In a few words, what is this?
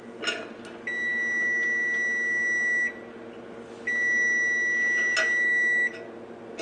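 microwave oven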